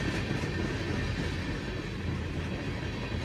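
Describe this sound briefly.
Freight cars rolling past close by.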